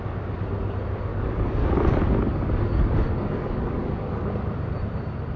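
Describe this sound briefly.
Distant freight train's diesel locomotives rumbling along the canyon.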